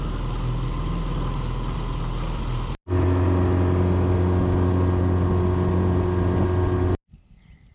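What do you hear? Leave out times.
An engine running steadily at a constant speed.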